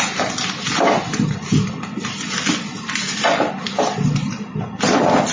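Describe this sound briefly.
A sheet of paper being folded and creased into a paper plane by hand on a tabletop.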